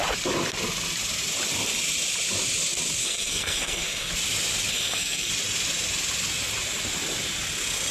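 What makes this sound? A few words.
wading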